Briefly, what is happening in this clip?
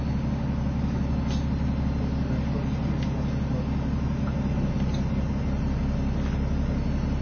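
Alexander Dennis Enviro400 MMC double-deck bus heard from inside, its engine running steadily as it drives along.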